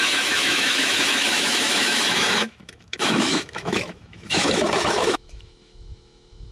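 Power ice auger boring through ice, its blades grinding and throwing out shavings for about three seconds, then run again in two short bursts.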